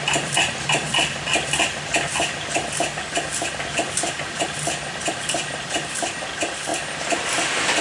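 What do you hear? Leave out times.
Single-cylinder engine of a Minnie-type live-steam model traction engine running under steam, ticking over with quick, even beats.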